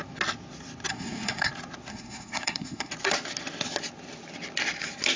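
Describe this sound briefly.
Thin plastic battery cover of a Samsung Galaxy S2 being prised off by hand: a scattered series of sharp plastic clicks and snaps as the clips give.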